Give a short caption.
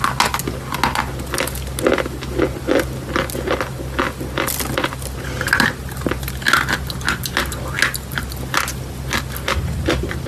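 Close-up crunching and chewing of a lump of white chalk.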